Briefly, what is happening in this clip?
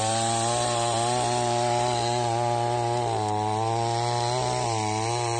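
Two-stroke petrol chainsaw cutting through a thick tree trunk.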